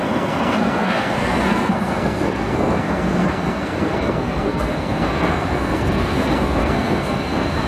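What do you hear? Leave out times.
Vienna U-Bahn train pulling into an underground station: a steady loud rumble of wheels on rail with clickety-clack.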